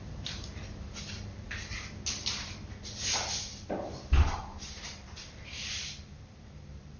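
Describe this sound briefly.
Soft shuffling footsteps and scuffs on a concrete floor, a run of short swishes.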